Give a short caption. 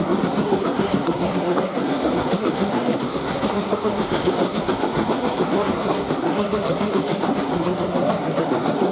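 Passenger coach of a heritage steam train running steadily along the line, its wheels rumbling and clicking on the rails, heard at an open window of the moving coach.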